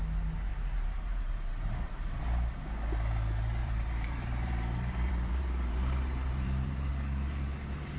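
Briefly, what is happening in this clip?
A car driving along a town street: a steady low rumble of engine and road noise.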